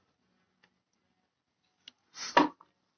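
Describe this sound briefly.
Handling noises.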